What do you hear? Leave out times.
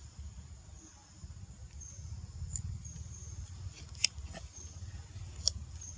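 Outdoor ambience: a steady high-pitched insect drone over a low rumble.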